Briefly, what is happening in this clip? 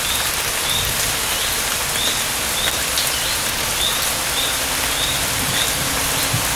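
Steady rain falling.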